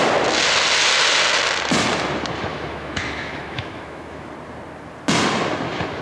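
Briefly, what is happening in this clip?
Aerial fireworks shells bursting.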